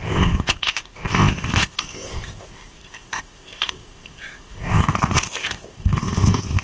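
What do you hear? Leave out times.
A snap-off utility knife blade shaving curls off a dry bar of soap, scraping with each stroke.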